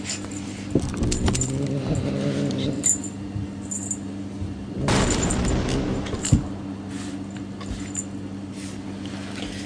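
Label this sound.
cat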